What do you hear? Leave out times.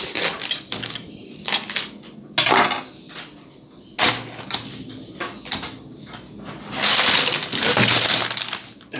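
Plastic cling film crinkling and crackling as it is pulled off the roll and stretched around a glass jar, in short irregular rustles.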